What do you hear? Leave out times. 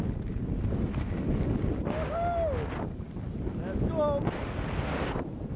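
Wind buffeting a skier's GoPro action-camera microphone, a steady rumble throughout.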